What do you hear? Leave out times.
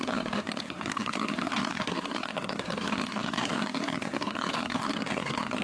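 Aerial fireworks display in a dense barrage, many bursts running together into a continuous rumble.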